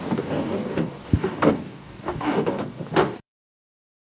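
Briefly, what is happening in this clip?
A deer carcass is heaved and slid onto a pickup truck bed, making several sharp thuds and knocks with scraping between them.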